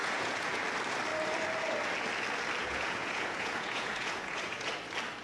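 Audience clapping, a crowd of many hands applauding steadily and then dying away near the end.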